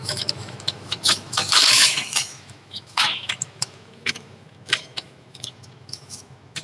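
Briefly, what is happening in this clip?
Cloth duster rubbed across a written board in a series of quick, irregular wiping strokes, erasing marker writing.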